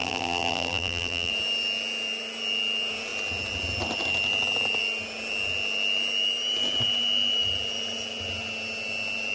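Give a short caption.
Cookworks electric hand mixer running, its motor whining as the twin beaters whisk a thick rice-flour batter.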